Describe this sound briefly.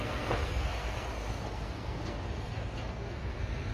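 Diesel bus engine idling steadily.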